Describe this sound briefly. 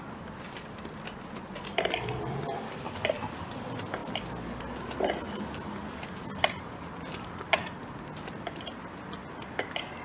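Handling noise from a hand-held phone while walking.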